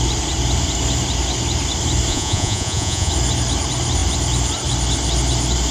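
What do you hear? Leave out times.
Steady low hum of a diesel locomotive idling in the distance.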